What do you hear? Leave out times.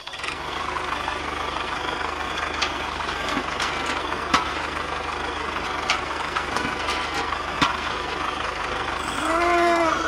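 A motor running steadily, with a few faint clicks.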